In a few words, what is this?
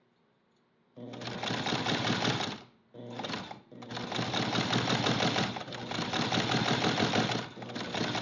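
sewing machine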